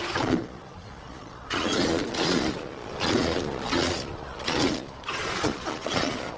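ARRMA 8S brushless RC truck driven in throttle bursts around the inside of a concrete pipe, its motor whine and tyre noise surging and falling every second or so.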